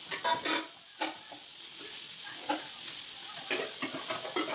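Metal pots and pans clanking and knocking against each other as they are put away in a kitchen cabinet: a quick cluster of knocks at the start, then single knocks spaced a second or so apart, over a steady hiss.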